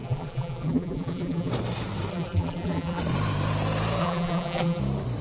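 Motorcycle engine running on a gravel track, its pitch stepping up and down a little as the rider works the throttle, with a steady rushing noise over it.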